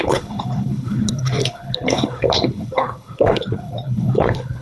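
Close-miked eating sounds: a person chewing and slurping spoonfuls of vegetable soup, a string of short wet mouth sounds, with louder slurps or gulps in the second half as the bowl is drunk from.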